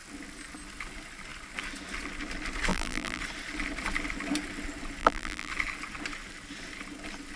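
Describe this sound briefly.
Mountain bike rolling along a dirt trail: steady rolling noise from the tyres and the bike, with a few sharp clicks or knocks scattered through it.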